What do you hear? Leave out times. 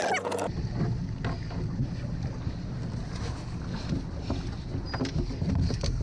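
Mercury 60 hp outboard on a skiff running at slow trolling speed with a steady drone.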